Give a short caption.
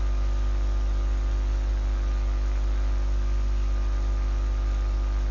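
Steady low hum with a layer of hiss, unchanging throughout: background noise of the recording setup, with no distinct events.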